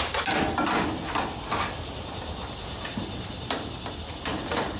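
Aluminium gutter end cap being fitted onto and handled against the end of an aluminium gutter: light metal clicks, taps and scrapes, several in quick succession in the first second, then a few sparser ones, with one brief high squeak.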